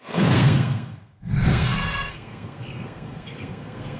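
Two loud whooshes about a second apart, each swelling quickly and fading away, followed by a faint steady outdoor background with a few faint high chirps.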